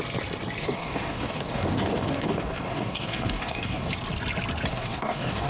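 Water splashing and dripping as largemouth bass are handled and lifted out of the water in a boat's livewell, with scattered light knocks and one sharp knock near the end.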